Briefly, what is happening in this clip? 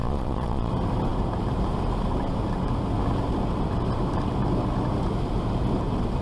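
Steady in-cabin noise of a car at speed on a wet road: the engine running at a steady pitch under the hiss and rumble of tyres through water.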